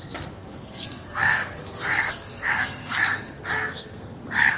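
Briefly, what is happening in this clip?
Crows cawing: a quick run of short, harsh caws.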